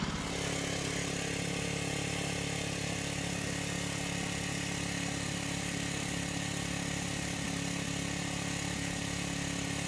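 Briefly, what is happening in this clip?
Woodland Mills HM130 Max portable band sawmill running, its engine driving a Wood-Mizer SilverTip blade through a red oak log.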